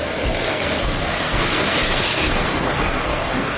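A pot of boiling water hissing and fizzing as washing soda is poured in, with a louder surge of hissing about one and a half seconds in as the boiling water froths up at the soda.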